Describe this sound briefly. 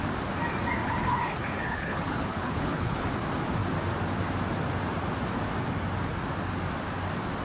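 Ocean surf breaking in a steady wash, with a few faint short bird calls.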